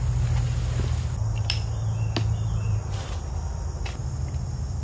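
Insects trilling steadily in a high, unbroken chorus over a low steady hum. A few light clicks come through as the folding stool and bag are handled.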